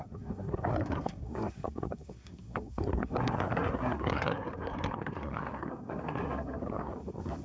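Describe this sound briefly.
Wind buffeting the microphone.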